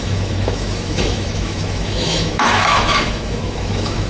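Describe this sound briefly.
Metal spoon scraping and knocking against a non-stick kadai as pieces of kingfish in thick masala are gently turned over, in irregular clicks and scrapes, over a low sizzle from the pan on a slow flame.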